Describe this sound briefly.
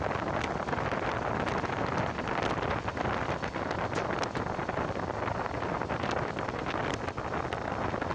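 A vehicle driving steadily on a dirt and gravel road: a continuous rush of tyre and road noise with wind buffeting the microphone, dotted with frequent small clicks and rattles.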